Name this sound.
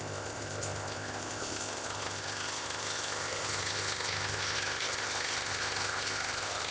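engine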